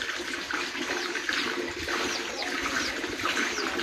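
Steady rush of running water, with a short high whistle that falls in pitch repeating about twice a second over it.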